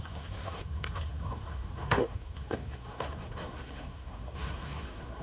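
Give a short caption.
Goats chewing and crunching raw carrot strips, a quick irregular run of small crisp bites.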